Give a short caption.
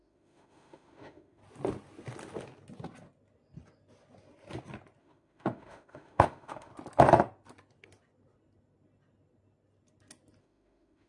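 Hands handling craft materials on a tabletop, a cardboard box, a roll of adhesive wallpaper and plastic packaging, making irregular rustling and crinkling with sharp knocks as things are picked up and set down.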